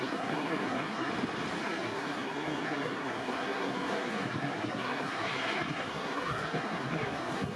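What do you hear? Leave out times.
Heavy snow-clearing machinery running: a steady, even engine and machine noise with no breaks.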